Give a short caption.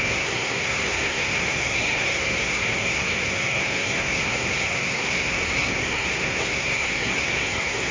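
Waterfall pouring over rock ledges into a pool: a steady rush of falling, splashing water.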